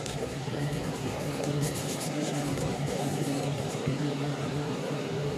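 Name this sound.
spray can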